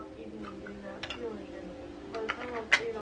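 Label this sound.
Lego bricks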